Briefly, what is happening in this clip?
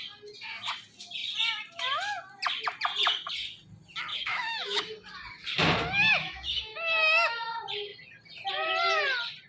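Ring-necked parakeets calling.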